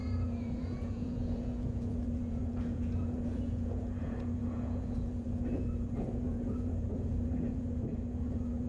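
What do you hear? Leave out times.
Cabin rumble of a 485-series electric train running at speed.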